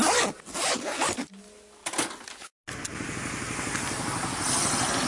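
Zipper on a suitcase pulled in several quick strokes over the first second and a half. After a sudden cut, a steady noise runs on.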